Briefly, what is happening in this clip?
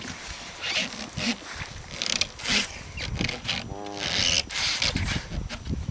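A cow rubbing and scraping her muzzle around inside a plastic calf sled, making repeated irregular scraping strokes on the plastic.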